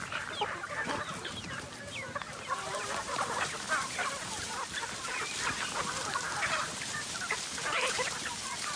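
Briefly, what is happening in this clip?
A large flock of free-range chickens clucking and calling together in a dense, continuous chatter of overlapping short calls.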